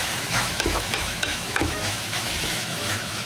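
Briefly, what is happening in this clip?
Food frying and sizzling in a pan while being stirred.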